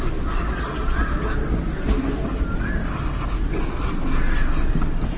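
Dry-erase marker writing on a whiteboard: short scratching strokes of the felt tip with a few brief squeaks.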